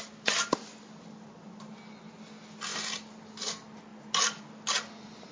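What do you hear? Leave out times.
A series of short, sharp clicks and rustles, about a dozen, scattered irregularly.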